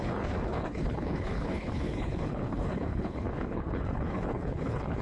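Wind buffeting the microphone, loud and steady, over the engines of go-karts running past on the track.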